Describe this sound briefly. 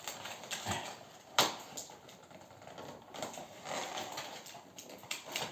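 Cardboard box being opened by hand, its flap and tape pulled and picked at: irregular scratching and crackling.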